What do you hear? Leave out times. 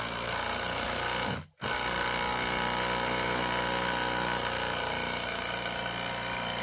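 Cordless impact driver running in long, steady bursts into the wooden frame.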